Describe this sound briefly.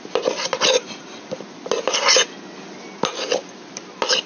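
A metal spoon clinking and scraping against a stainless steel mixing bowl as zucchini slices are turned in egg batter: irregular sharp taps with a few short scrapes.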